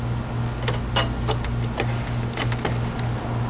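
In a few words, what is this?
wire connector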